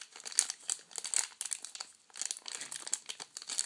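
Clear plastic bag crinkling as it is handled, an irregular run of crackles that eases off briefly about two seconds in.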